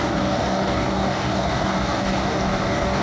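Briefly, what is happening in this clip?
Schlüter Super 1500 TVL tractor's diesel engine running, its speed shifting a few times.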